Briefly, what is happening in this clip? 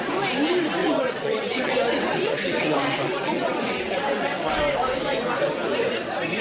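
Many voices talking over one another in a large room: a hall full of students chattering in overlapping conversations, with no single speaker standing out.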